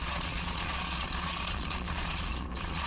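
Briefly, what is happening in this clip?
Steady low hum inside a parked car's cabin, with scattered small clicks and crackles of food and packaging being handled.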